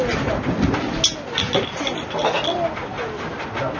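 Outdoor ambience with birds calling, including dove-like cooing, over faint background voices and small knocks.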